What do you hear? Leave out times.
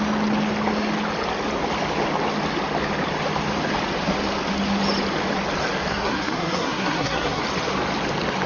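Steady rush of a small rocky creek flowing over a shallow riffle.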